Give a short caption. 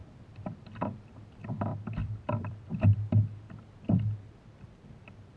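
Small waves slapping against a kayak's hull as it rocks on the sea, an irregular run of short knocks, sometimes several in quick succession.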